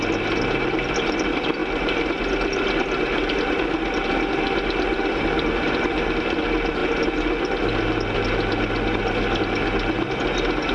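John Deere combine harvester running steadily under load as its HydraFlex draper header cuts and carries wheat. The result is a dense, even machine drone with constant hum tones.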